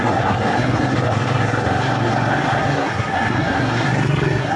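A steady low motor drone with indistinct voices mixed in.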